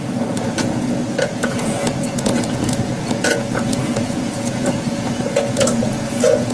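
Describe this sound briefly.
A steady low mechanical hum, with scattered small crackles and ticks from the charred, smouldering grapes as their embers die out.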